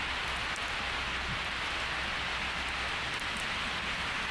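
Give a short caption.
Wood campfire burning: a steady hiss with a few sharp pops and ticks from the burning wood.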